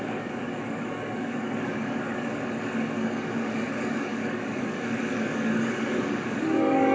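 Approaching Union Pacific freight train's diesel locomotives giving a steady, even rumble between horn blasts. About six and a half seconds in, the locomotive's air horn starts sounding again.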